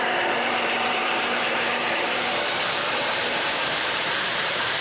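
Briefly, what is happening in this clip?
O-gauge model trains rolling past close by on three-rail track, a steady clatter of wheels and motors.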